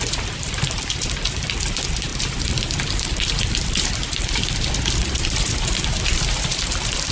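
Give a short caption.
Steady rain falling, with many individual drops ticking close by over a low, even rumble.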